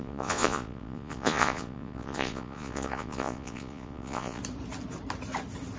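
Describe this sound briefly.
Cardboard mailing box being opened by hand: irregular rustles, scrapes and light knocks of the paperboard as its flap is folded back and the packed contents are slid out.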